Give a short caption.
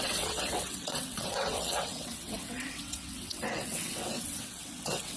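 Chopped aromatics sizzling in hot oil in a wok while a metal spatula stirs and scrapes them, with several sharp knocks of the spatula against the wok.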